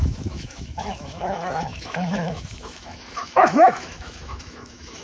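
Young dogs playing, one giving a single short, loud bark about three and a half seconds in, with fainter dog sounds before it.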